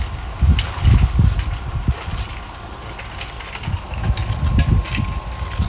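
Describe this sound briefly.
Bricklayer's trowel scraping and tapping on wet mortar and brick, short clicks scattered throughout, over an irregular low rumble and a faint steady hum.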